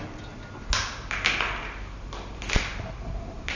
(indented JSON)
{
  "title": "Edison power station",
  "description": "nterieur of the Edison Transformer Station in Jeruzalemská street, before the reconstruction. The building was designed by E.A. Libra in 1926 and was in function till 90 ies.",
  "latitude": "50.08",
  "longitude": "14.43",
  "altitude": "211",
  "timezone": "Europe/Berlin"
}